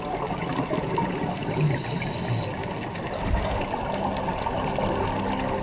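Underwater scuba-dive sound picked up through the camera: a steady crackling, bubbling water noise from divers' exhaled regulator bubbles and moving water.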